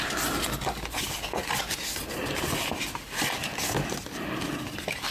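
A strip of white cardstock, scored every centimetre, being folded along its score lines by hand: faint, scattered crackles and rubs of stiff paper, with a few sharper ticks.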